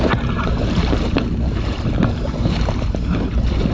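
Steady low wind rumble on the camera microphone over a kayak on flat, calm water, with a few small clicks and knocks scattered through.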